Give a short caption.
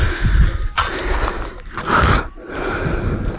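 Hand digging in dry soil: a digging tool strikes and scrapes the ground several times.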